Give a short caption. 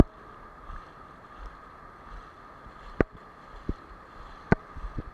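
Shallow ocean surf washing and fizzing around the angler's legs, with wind on the microphone. A few sharp clicks or knocks come through it at irregular moments.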